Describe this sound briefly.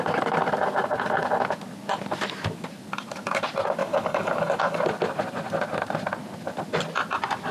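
Irregular light clicks, taps and scraping of hands handling plastic parts and ribbon cables while fitting a speaker enclosure back into the Saregama Carvaan's plastic case.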